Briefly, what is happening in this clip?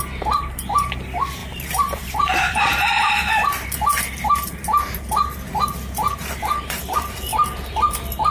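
Chickens.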